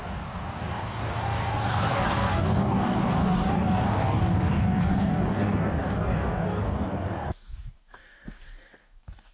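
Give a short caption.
Footsteps and scuffs on a steep dirt forest trail, picked up by a body-worn camera, under a dense rumbling noise on the microphone.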